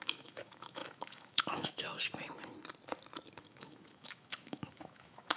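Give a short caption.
Close-miked chewing and biting of a grilled hot pepper cheese sub, wet mouth sounds with crisp crunches.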